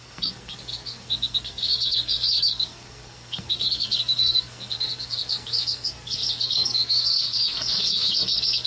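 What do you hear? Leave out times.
Day-old White Australorp chicks peeping: many short, high, falling chirps overlapping in a busy chorus, with a few brief lulls.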